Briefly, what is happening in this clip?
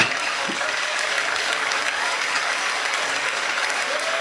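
Theatre audience applauding, a steady dense clapping.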